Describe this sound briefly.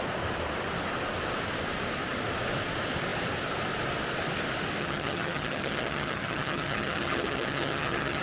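Steady rushing of a shallow stream running over rocks.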